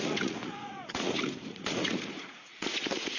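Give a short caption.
Live gunfire.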